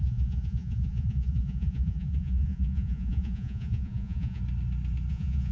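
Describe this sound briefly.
Leopard 2A6 tank's V12 diesel engine running steadily, with a rapid rattle of track links as the tank rolls.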